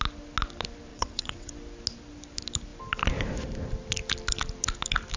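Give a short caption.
Close-miked ASMR trigger sounds.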